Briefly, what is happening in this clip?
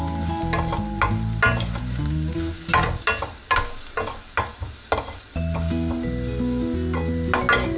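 A metal spoon stirs and scrapes onions, spices and curry leaves around a stainless steel pan.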